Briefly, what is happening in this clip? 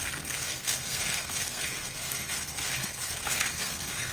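A thin plastic glove crinkling and the raw sliced beef squelching as a hand squeezes and mixes the meat on a plate, in quick, uneven crackles.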